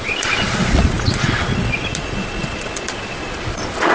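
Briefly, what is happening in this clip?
Light clicks, taps and a brief scrape from hand food preparation: a table knife spreading cream cheese onto a nori sheet with rice.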